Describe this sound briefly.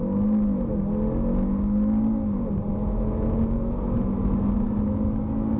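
RaceChip-tuned Audi RS 3 Sportback's turbocharged 2.5-litre five-cylinder engine accelerating hard at full throttle from a standing start, heard from inside the cabin. The engine note climbs and dips briefly at each quick upshift of the dual-clutch gearbox.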